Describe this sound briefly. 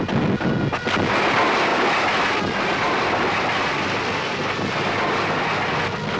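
Aircraft engines droning with whining pitches that glide up and down, like diving warplanes.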